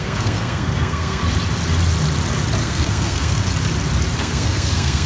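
Hot oil sizzling as fish balls deep-fry at a street-food cart, the hiss growing stronger about two seconds in, over a steady low rumble.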